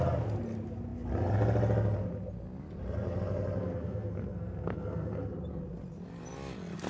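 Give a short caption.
Hummer H1 engine labouring and revving as the truck climbs a steep dirt slope.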